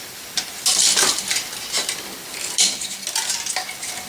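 Tennis string being pulled through a racquet frame's grommet holes: hissing rubs of string sliding, mainly about a second in and again near three seconds, with a few light clicks.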